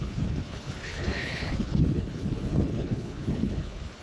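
Wind buffeting the microphone: a low, uneven rumble that rises and falls with the gusts.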